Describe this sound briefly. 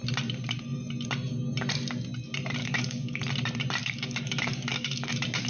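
Hot oil in a miniature steel pan crackling and sizzling as food fries.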